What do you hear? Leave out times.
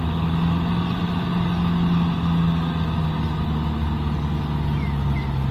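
Kubota tractor's diesel engine running steadily while it pulls a rotavator through a flooded paddy.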